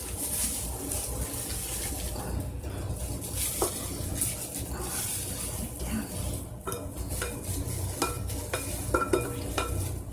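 A plastic scoop digging and scraping potting soil in a metal bucket and pouring it into a glass fishbowl: irregular scraping and rustling of soil with scattered light clicks.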